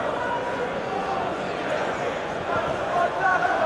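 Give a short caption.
Football stadium crowd: thousands of fans keeping up a steady hum of voices and chanting.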